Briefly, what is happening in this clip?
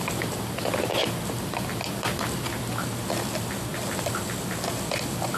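A screwdriver and a plastic speaker housing being handled as a screw is worked loose.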